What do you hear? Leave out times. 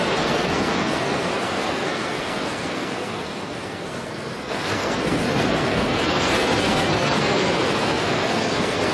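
Ocean waves breaking over a steady wash of surf.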